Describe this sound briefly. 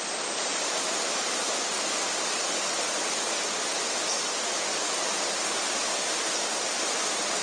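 Rushing water of a mountain stream.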